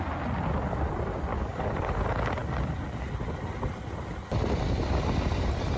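Wind buffeting the microphone of a moving motorcycle, with the bike's engine and tyre noise underneath. The sound gets abruptly louder about four seconds in.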